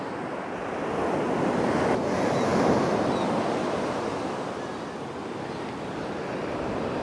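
Sea surf washing onto a sandy beach, a steady rush of waves that swells about two to three seconds in and then eases off, with wind on the microphone.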